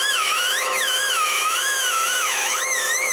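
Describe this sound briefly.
Metal lathe turning a POM (acetal) plastic workpiece under a heavy, hand-fed cut.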